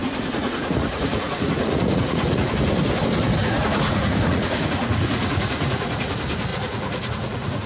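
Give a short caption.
Steam locomotive passing with its train of coaches.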